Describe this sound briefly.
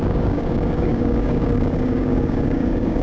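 Aprilia RS660's parallel-twin engine running at a steady highway cruise, its pitch drifting gently up and down, with heavy wind noise on the microphone.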